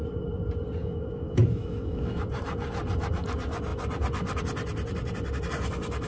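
Bristle brush scrubbing oil paint onto canvas in rapid, even back-and-forth strokes, blending the colour, faint. A single knock about one and a half seconds in, just before the scrubbing starts.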